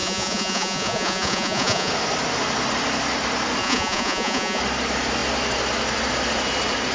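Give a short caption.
Cummins X15 inline-six diesel engine running steadily on a test stand.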